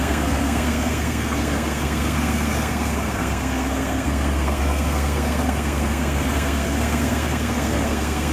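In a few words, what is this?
diesel engine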